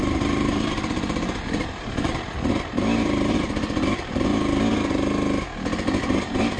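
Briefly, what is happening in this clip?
Vintage off-road motorcycle engine being ridden hard on a trail, revving up and falling back over and over as the throttle opens and shuts.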